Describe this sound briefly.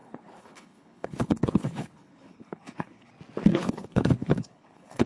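Handling noise of a phone camera being picked up and held close to the microphone.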